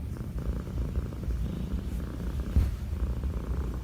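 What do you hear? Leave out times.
Domestic tabby cat purring faintly and steadily.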